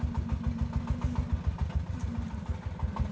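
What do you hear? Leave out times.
Single-cylinder diesel engine of a công nông farm truck chugging steadily while the truck hauls a load of soil.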